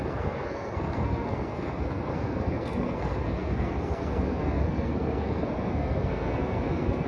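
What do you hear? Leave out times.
Steady city street noise: a low rumble of traffic.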